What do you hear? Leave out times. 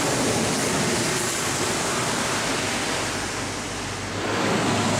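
Cars driving one after another through deep water on a flooded road, their tyres throwing up spray in a loud rushing hiss that swells with each pass, with low engine hum underneath.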